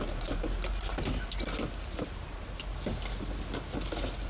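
Scattered light clicks, taps and rattles of gear being handled, among them a rifle being readied, with a few sharper knocks.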